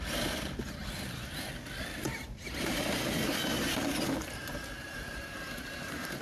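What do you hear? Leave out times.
Traxxas TRX-4 RC crawler driving over the woodland floor: a faint electric motor whine with crackling of twigs and leaves.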